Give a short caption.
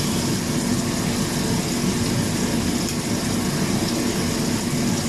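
Fish pieces frying in hot oil in a cast iron skillet, a steady sizzle, with a low steady hum underneath.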